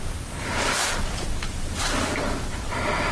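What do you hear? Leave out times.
Two short breathy hisses of a person exhaling or sniffing over quiet room tone.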